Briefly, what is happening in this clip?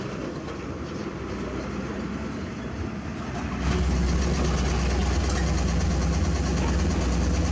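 Diesel engines of hydraulic excavators and dump trucks working together, a steady heavy mechanical din.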